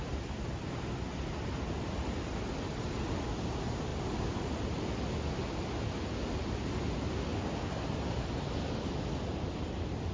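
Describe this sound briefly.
Steady, loud rush of Rearguard Falls on the Fraser River: a huge volume of whitewater pouring over a low drop.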